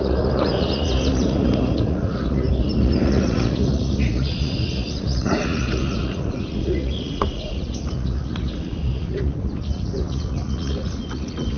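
Outdoor ambience: a steady low wind rumble with scattered short bird chirps.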